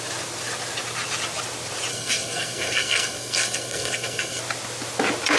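Hands handling paper pieces and a plastic glue bottle over a scrapbook page: faint rustling and scratching with small clicks, and one sharper tap near the end.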